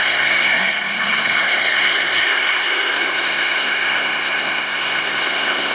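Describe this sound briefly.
Wet tile saw cutting through a calcite rock, its motor and blade whining steadily while water runs onto the blade.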